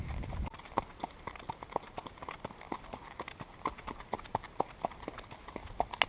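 Horses' hooves clip-clopping at a walk, about three or four steps a second, with one louder strike near the end. Wind rumble on the microphone cuts off abruptly under a second in.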